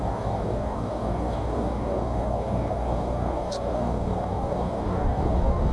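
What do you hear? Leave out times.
Steady outdoor background rumble picked up by the eagle nest-cam microphone, like distant traffic or wind, with a few faint short high chirps from birds near the nest.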